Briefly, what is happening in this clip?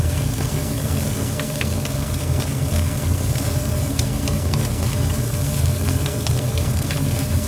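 Nasi goreng being stir-fried in a wok: sizzling, with frequent clicks and scrapes of the spatula against the pan, over a steady low rumble.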